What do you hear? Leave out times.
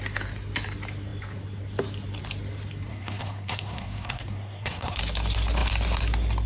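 Thin plastic and paper packaging of a Kinder Joy toy crinkling and tearing as it is unwrapped and its paper leaflet is unfolded, with scattered sharp crackles and small clicks of handling.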